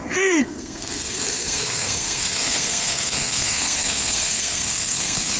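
A man calls out a short greeting, then a steady rushing hiss takes over and stops abruptly near the end.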